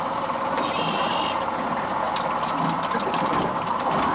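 Boat motor running steadily under the wind and water noise, then rising in pitch and growing louder near the end as it speeds up.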